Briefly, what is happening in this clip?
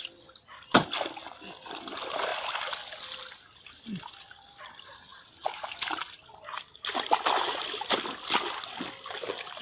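Irrigation water splashing and sloshing as a spade works wet mud, opening the earth bank to let water into the next wheat plot, with an irregular run of splashes and a few sharp knocks.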